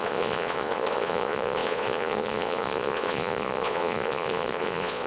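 Marbles clicking and rolling through a hand-cranked cardboard marble run: the escalators' steps lift them while others run down the cardboard tracks, a dense, continuous rattle of small clicks.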